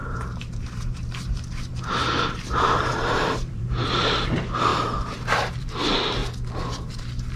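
A person breathing hard in repeated puffs, one every second or two, with the strain of cranking an engine over by hand with a ratchet. A faint, steady low hum runs underneath.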